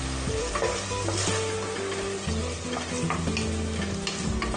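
Chicken, green peas and carrots sizzling in hot oil in a pressure cooker while a wooden spatula stirs them, with a few sharp knocks of the spatula against the pot.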